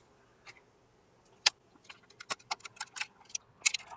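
Irregular sharp clicks and taps of a plastic wheel cover and its metal retaining ring being handled as the ring is worked into the clips on the cover's back. One loud click comes about one and a half seconds in, then quicker clicks follow to the end.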